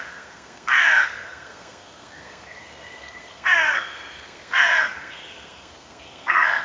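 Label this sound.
crow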